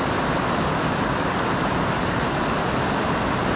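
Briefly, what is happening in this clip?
River water rushing over rapids: a loud, steady rush.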